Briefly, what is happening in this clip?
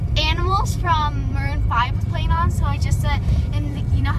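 Steady low rumble of a car driving, heard from inside the cabin, under a girl's voice talking and laughing.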